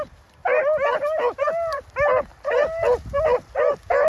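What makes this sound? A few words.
dog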